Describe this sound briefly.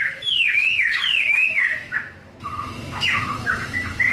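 Chinese hwamei (Garrulax canorus) singing.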